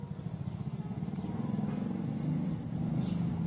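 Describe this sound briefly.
Kitten purring steadily while being stroked.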